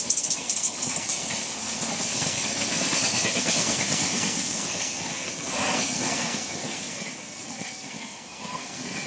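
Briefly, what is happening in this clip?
Express passenger train passing close by at speed.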